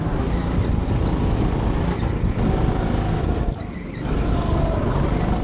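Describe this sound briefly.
Go-kart engine heard from on board, over a steady loud rush of noise.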